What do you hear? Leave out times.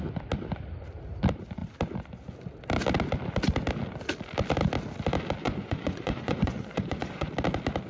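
Aerial fireworks launching and bursting.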